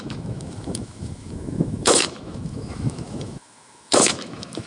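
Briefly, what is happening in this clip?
Four shots from a 12-gauge shotgun firing slugs through a smoothbore barrel.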